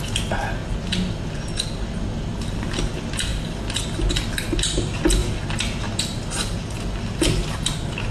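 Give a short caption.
Cooked lobster shell cracking and snapping as it is pulled apart by hand.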